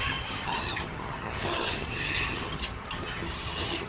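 Close-up eating sounds: chewing food, with a handful of short light clicks of chopsticks against a porcelain bowl.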